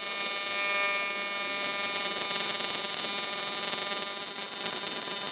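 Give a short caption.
Arc welder buzzing steadily while welding the aluminum transmission snout seam.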